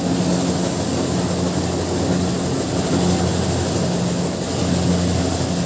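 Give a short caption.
Kubota DC70 Plus rice combine harvester running: its diesel engine and machinery give a steady, loud low hum with a rattling hiss over it.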